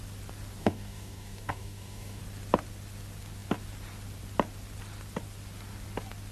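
Slow, even footsteps: sharp single clicks about once a second, over a steady low hum.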